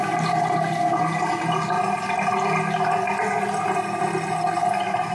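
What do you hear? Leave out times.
A bathroom sink tap running into the basin.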